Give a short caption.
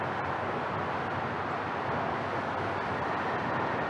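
Norfolk Southern freight train rolling past.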